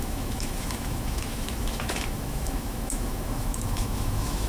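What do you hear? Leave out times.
Tarot cards being dealt and laid down one after another on a cloth-covered table.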